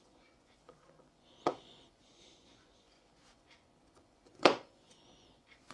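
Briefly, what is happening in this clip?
Kitchen knife cutting mushrooms on a cutting board: about a dozen sharp, separate knocks of the blade hitting the board, unevenly spaced.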